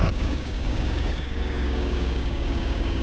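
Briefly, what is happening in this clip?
Motorcycle engine heard from the bike itself: it runs at road speed.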